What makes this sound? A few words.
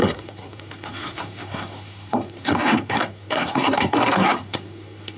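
detergent drawer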